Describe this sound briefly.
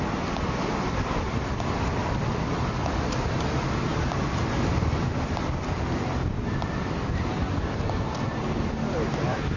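Steady wind on the microphone, a continuous low rush, with road traffic and indistinct voices underneath.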